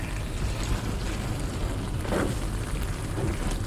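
Bucatini all'amatriciana in tomato sauce sizzling steadily in a frying pan on a gas burner while being stirred with a spoon, with a few light scrapes and clicks.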